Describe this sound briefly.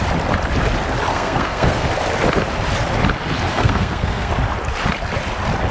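Wind buffeting the microphone over moving river water splashing around a paddled inflatable kayak, with irregular short splashes.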